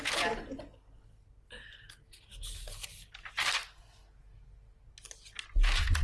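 Rustling and crunching noises close to the microphone, then a loud thump with a low rumble about five and a half seconds in.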